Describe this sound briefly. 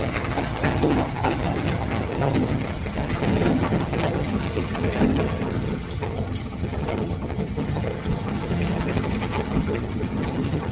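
High-pressure water jet blasting hardened ready-mix concrete out of a concrete mixer truck's steel drum: a dense, continuous spray, with broken concrete and water rattling and splashing against the drum.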